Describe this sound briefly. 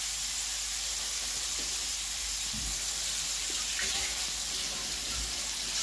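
Tuna and broccoli sizzling steadily as they fry in a frying pan.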